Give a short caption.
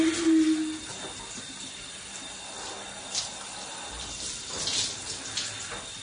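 Overhead rain shower spraying steadily onto a person's head and hair, with brief splashes as hands work through the wet hair.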